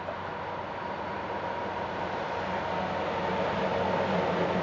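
MÁV class 418 (M41) diesel-hydraulic locomotive approaching with a passenger train, its engine growing steadily louder as it nears, with a steady high whine over the rumble.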